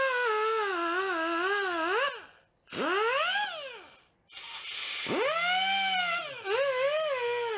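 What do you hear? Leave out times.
Small air-powered grinder with an abrasive wheel whining in several runs, its pitch dipping and recovering as the wheel is pressed against the steel crankshaft output shaft of a small engine to grind off high spots.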